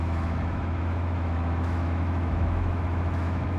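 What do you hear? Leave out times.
Diesel engine of a 1983 Unimog U1700L ex-Army truck running steadily, a loud, even, deep drone.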